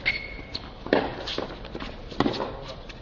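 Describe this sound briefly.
Tennis ball struck by rackets and bouncing on a hard court during a rally.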